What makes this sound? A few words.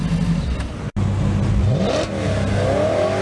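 car engine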